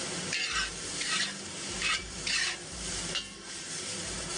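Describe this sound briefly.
Brown beech and king mushrooms sizzling in a hot, oiled cast iron wok. A metal wok spatula stirs and tosses them, scraping across the iron in about a dozen short strokes.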